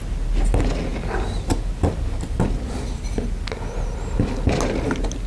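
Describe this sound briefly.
A hobby knife trimming the edge of a small fiberglass sled.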